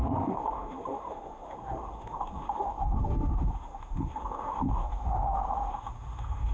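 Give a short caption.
Muffled sea water gurgling and sloshing.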